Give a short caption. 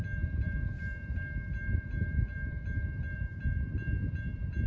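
Distant GO Transit MP40PH-3C locomotive approaching, its air horn holding a steady multi-note chord over a loud low rumble.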